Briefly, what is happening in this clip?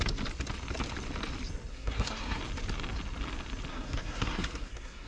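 2021 Propain Spindrift mountain bike descending a steep dirt and rock trail, heard from a camera on the rider: a steady rush of tyre and wind noise, dense with small knocks and rattles as the bike runs over stones and roots.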